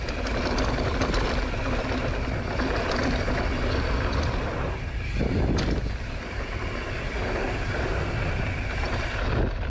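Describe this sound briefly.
Wind rushing over an action camera's microphone, with mountain bike tyres rolling and rattling on a dirt trail during a fast descent.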